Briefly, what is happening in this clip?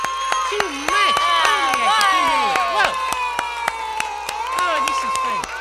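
A group of children cheering, shrieking and clapping.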